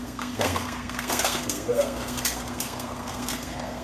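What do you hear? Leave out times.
Vertical window blinds being pushed aside and handled, their slats clattering in an irregular run of clicks and rattles over a steady low hum.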